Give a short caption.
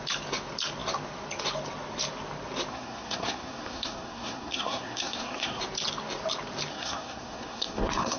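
Close-up eating sounds: a person chewing and biting into bakso meatballs.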